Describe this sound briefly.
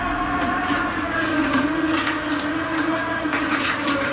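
Vertical slow (masticating) juicer grinding carrot sticks: a steady motor whir whose pitch sags and recovers as each carrot loads the auger, with scattered sharp cracking as the carrots are crushed.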